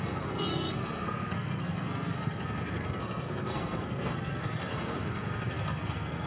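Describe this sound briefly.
Motorcycle and scooter traffic jam: many small engines running steadily together, with a steady high tone and short high-pitched beeps now and then.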